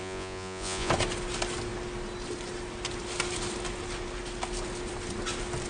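Kittens scrambling and playing on an absorbent pad in a wire cage: scattered rustles, scratches and light patters of small paws and crumpled pad, the sharpest about half a second in. A steady low hum runs underneath.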